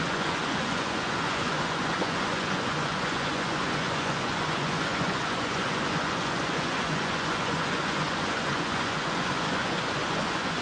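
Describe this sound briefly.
Mountain stream flowing in a steady, even rush of water.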